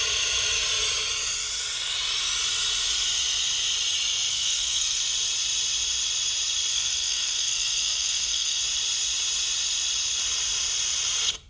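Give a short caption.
Compressed air hissing through a venturi-type cooling-system vacuum filler on the coolant reservoir, pulling a vacuum on the cooling system.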